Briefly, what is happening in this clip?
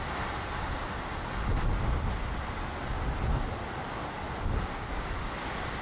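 Storm gusts of around 120 km/h rushing through the trees, with low buffeting of the wind on the microphone.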